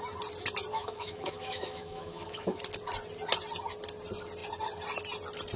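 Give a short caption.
Scattered small clicks and crackles of seafood shells being peeled apart by hand, mixed with wet chewing and lip-smacking, over a faint steady hum.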